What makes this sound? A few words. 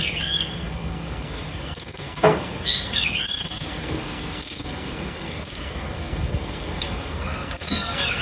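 ratchet wrench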